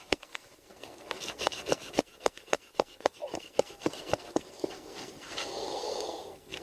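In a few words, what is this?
hand saw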